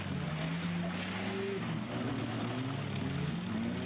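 Off-road 4x4's engine running loud and under load, its revs wavering up and down, as the vehicle sits bogged in deep mud.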